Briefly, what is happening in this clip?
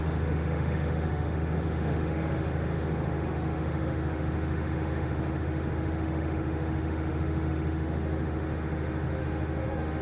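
Diesel engine of a Goldhofer heavy-haul transporter running steadily as it moves a steam locomotive.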